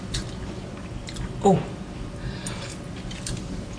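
A person quietly chewing a mouthful of potato and ham soup, with a few faint mouth clicks.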